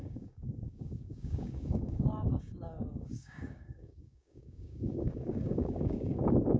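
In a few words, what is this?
footsteps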